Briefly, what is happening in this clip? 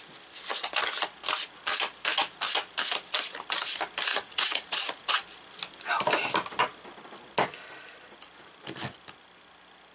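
Tarot cards being hand-shuffled.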